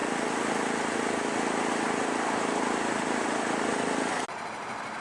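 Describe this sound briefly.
Diesel engine of a Ural truck-mounted crane running steadily as the crane lifts a load. The tone and level shift abruptly several times.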